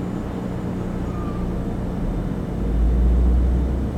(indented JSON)
{
  "title": "Norma Triangle, West Hollywood, Kalifornien, USA - Home Sound",
  "date": "2013-12-30 15:20:00",
  "description": "829, North San Vicente Boulevard, Backyard of the Apartement Compound, early afternoon. Distant City sounds, birds and A/C sound. Zoom Recorder H2n",
  "latitude": "34.09",
  "longitude": "-118.38",
  "altitude": "79",
  "timezone": "America/Los_Angeles"
}